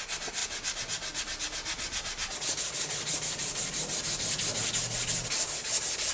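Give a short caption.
Hand file rasping along the edge of a wooden knife handle.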